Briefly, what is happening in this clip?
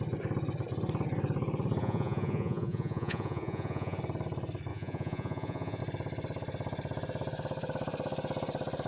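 A small boat engine running steadily, an even droning hum.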